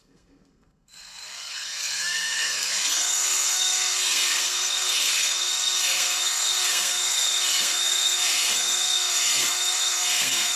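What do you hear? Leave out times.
A cordless drill spins a Flex-Hone ball hone inside an oiled engine cylinder, deglazing the bore.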